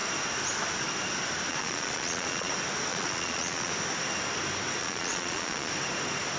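Steady high-pitched chorus of forest insects, with a faint short chirp repeating about every second and a half. One soft click about two and a half seconds in.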